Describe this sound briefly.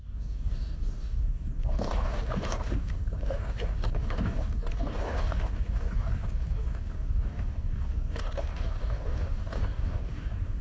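Water splashing and slapping at the surface of a moat in two spells, over a steady low rumble.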